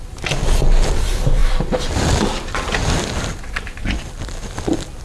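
Stiff cardstock wall cards handled and pressed onto a painted wall with tape: papery rustling and scraping with a few sharp clicks, mostly in the first half, then a few light taps.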